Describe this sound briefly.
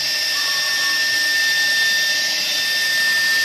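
Two 3 kW water-cooled spindles of a double-head CNC wood router running at speed while their bits engrave grooves into a panel. The sound is a loud, steady, high-pitched whine with cutting noise.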